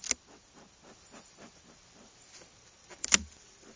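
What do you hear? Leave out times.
Handling of a wooden beehive: scattered knocks and clicks as the inner cover is worked loose and lifted off the frames.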